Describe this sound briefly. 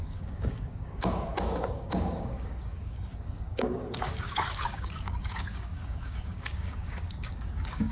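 Water sloshing and splashing in a sink as hands scrub a soapy baby monkey.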